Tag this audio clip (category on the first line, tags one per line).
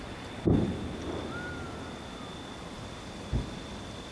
Soundscapes > Other
explosion
soundscape
fireworks